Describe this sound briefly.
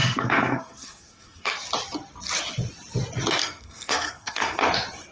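Irregular knocks and clatter of metal office-chair fittings (the back bracket, screws and Allen key) being handled and set in position, with plastic packing rustling.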